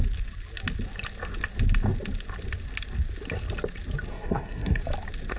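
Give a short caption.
Muffled sloshing and gurgling water heard through an underwater camera, with irregular knocks and splashes from a swimmer kicking in fins at the surface.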